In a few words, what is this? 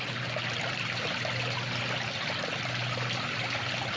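creek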